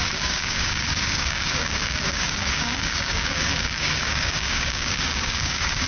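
Food sizzling steadily on a hot grill, an even hiss without breaks.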